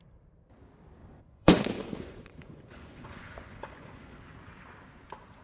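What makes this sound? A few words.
rifle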